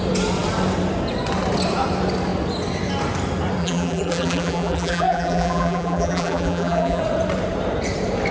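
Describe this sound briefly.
Badminton rally in a large echoing hall: sharp racket strikes on the shuttlecock and short sneaker squeaks on the court floor.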